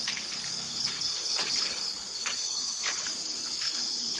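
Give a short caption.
A steady, high-pitched chorus of chirping insects outdoors, with scattered soft clicks and taps.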